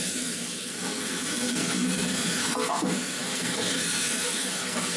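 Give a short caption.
Chicken drumsticks frying in hot oil in a wok, a steady sizzle, with occasional sharp clicks from a spatula against the pan.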